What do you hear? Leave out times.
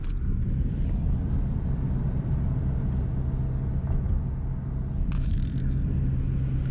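Interior noise of a moving car: a steady low drone of engine and tyre rumble.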